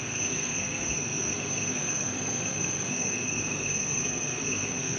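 Steady, high-pitched insect trill, held on one unbroken tone with a thin higher whine above it, over a faint hiss.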